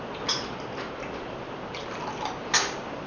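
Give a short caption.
Close-up mouth sounds of a person chewing loaded nachos, with small wet clicks and smacks.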